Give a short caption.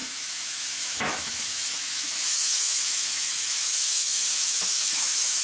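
Julienned leeks and carrots sizzling in hot oil in a sauté pan, just topped up with more oil, while metal tongs toss them with a few knocks against the pan.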